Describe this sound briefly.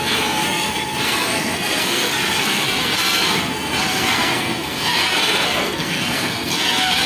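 Indian Railways WAG-9 electric locomotive and a train of tank wagons rolling past at speed, with rushing wheel-on-rail noise.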